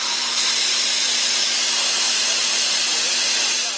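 Dental handpiece running: a steady hiss that stops abruptly at the end.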